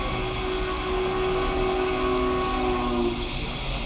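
Train horn sounding a chord of several held notes over a steady low running noise, cutting off a little past three seconds in.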